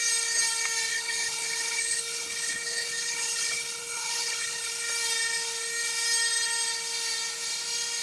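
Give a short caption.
An electric motor running steadily with a high whine, with a few light clicks as parts are handled.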